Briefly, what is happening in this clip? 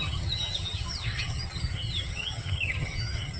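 Oriental magpie-robin singing.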